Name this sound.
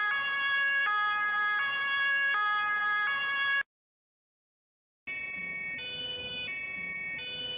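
police siren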